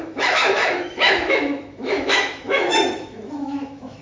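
A fennec fox giving about five sharp, yapping barks in quick succession, each under half a second, the last one weaker. They are the fox's food-guarding calls over a corn cob, warning the parrots off.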